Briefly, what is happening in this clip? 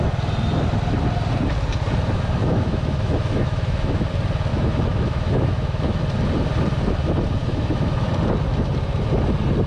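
Steady low rumble of a vehicle on the road.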